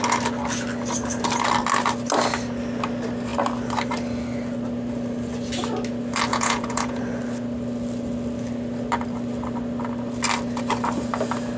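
Light plastic clicks and clatters of LEGO minifigures being handled and stood up on a toy train track, in scattered clusters, over a steady low hum.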